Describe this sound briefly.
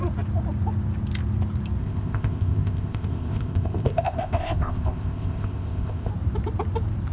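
A flock of backyard chickens clucking.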